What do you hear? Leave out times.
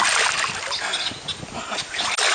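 A hooked smallmouth bass thrashing at the surface beside a canoe, with several splashes.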